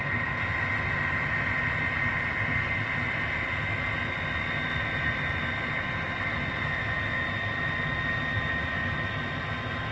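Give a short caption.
Model freight train rolling along its track: a steady running whir with a fixed high whine over a low rumble, slowly getting quieter as the train moves on.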